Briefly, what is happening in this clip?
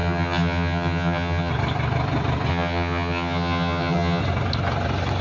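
Tractor diesel engine idling steadily.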